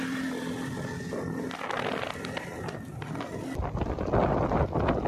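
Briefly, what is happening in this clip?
ATV engine running at a steady pitch while being ridden.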